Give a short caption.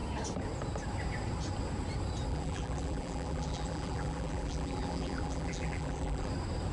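Steady chorus of insects.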